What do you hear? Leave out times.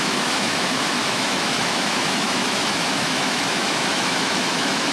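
Waterfall falling down a rock cliff and splashing onto boulders: a steady, loud rush of water.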